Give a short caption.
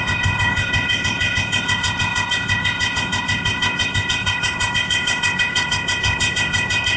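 An old mechanical railroad crossing bell ringing fast and steadily in even strokes, over a low rumble of the freight train.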